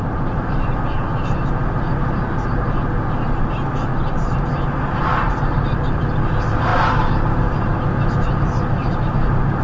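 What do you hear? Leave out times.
Steady road and engine noise inside a moving car's cabin at about 35 mph, with a muffled, unintelligible voice underneath.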